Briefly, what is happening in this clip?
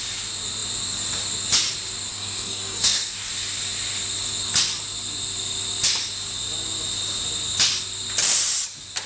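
Errepi Vittoria 1600 automatic machine running.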